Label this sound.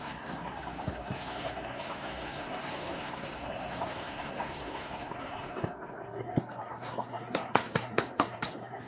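aquarium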